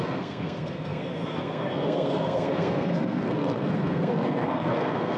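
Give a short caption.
Loud, steady jet engine noise from a Thunderbirds F-16 fighter as it makes a low pass over the airfield and flies off into the distance.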